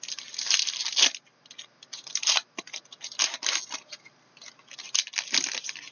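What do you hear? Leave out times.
Foil wrappers of Upper Deck Masterpieces hockey card packs crinkling in several short bursts as a pack is pulled from the stack and opened.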